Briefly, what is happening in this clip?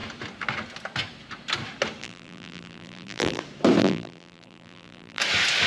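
Handling noise from an old PC's sheet-metal case and its wiring being pulled out.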